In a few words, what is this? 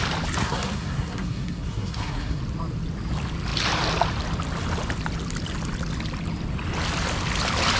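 waves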